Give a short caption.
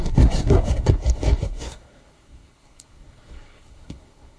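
Hand drywall jab saw cutting an opening through drywall in quick back-and-forth strokes. It saws in three bouts.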